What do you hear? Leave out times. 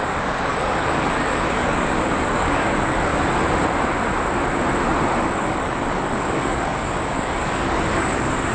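Boeing 777 freighter's GE90 jet engines at takeoff thrust: a steady, loud rushing noise as the aircraft rolls, lifts off and climbs away.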